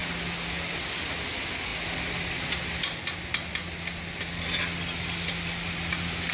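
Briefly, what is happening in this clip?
Green bell pepper pieces deep-frying in a karahi of hot oil, a steady sizzle.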